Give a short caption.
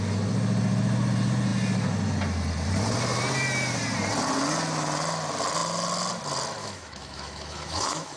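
V8 engine of a modified Jeep off-roader revving up and down as it climbs over dirt mounds, its pitch rising and falling again and again.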